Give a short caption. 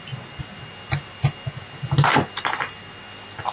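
Irregular clicks, taps and knocks from hands handling a small robot car kit on a tabletop: its acrylic chassis, jumper wires and a small screwdriver.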